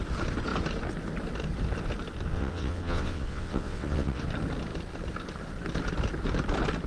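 Luna X1 electric mountain bike's Maxxis Minion tyres rolling over dry leaf litter: a steady crackling rustle dotted with many small clicks and knocks, over a low wind rumble on the microphone.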